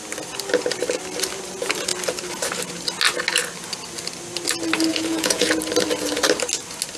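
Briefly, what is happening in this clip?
Small clicks and taps of a long metal tool and plastic parts inside a chainsaw's plastic rear handle as a screw is fished back into its threads.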